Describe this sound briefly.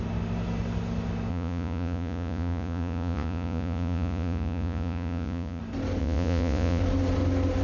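Motorboat engine running steadily at cruising speed.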